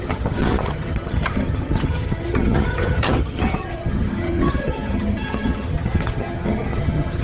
Walkabout on the, North Atlantic Ocean. - Walkabout
Recorded on a trans atlantic crossing Southampton-New York while walking from deck 7, the Kings Court self service dining area along to The Corinthian Room, down to the Main Concourse on deck 3 and finally deck 2 outside the computer area. I found walking without making creaking sounds impossible. The double chimes are the lifts. Heard are voices at a quiz in the Golden Lion Pub and part of a recital in The Royal Court Theatre. The final voices are teenagers outside Connexions, a public meeting area with computers.
MixPre 3 with 2 x Beyer Lavaliers.